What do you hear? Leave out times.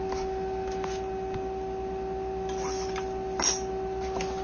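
Handling noises of a Lubitel twin-lens reflex camera on a cloth-covered table.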